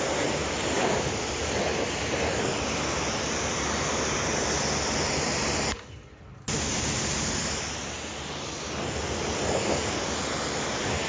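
Btali 2200HPW commercial pressure washer spraying a car through its 40-degree fan nozzle: a loud, steady hiss of high-pressure water with the machine's low hum beneath. The spray cuts out for under a second about halfway through and stops just before the end.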